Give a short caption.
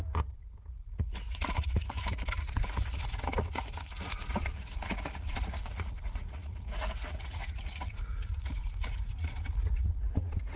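Water sloshing and gurgling, heard with the microphone underwater or at the surface, over a steady low rumble.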